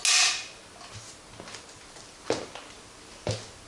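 Film clapperboard clapped shut once: a single loud, sharp clack about a quarter second in, marking the start of a take. Two softer clicks follow about a second apart near the end.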